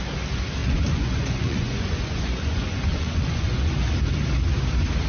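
Steady rain pattering, an even hiss with a few faint drop clicks, under a low rumble that swells about half a second in and holds.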